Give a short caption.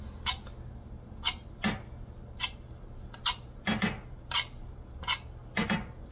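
Table knife clicking and scraping against the edge of a metal pot lid as it cuts small bits of nokedli dumpling batter off into the pot.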